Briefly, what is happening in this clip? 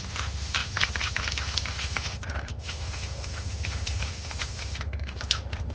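Aerosol can of Rust-Oleum 2X Ultra Cover flat white primer spraying: a hiss with rapid clicking, in a series of bursts broken by short pauses.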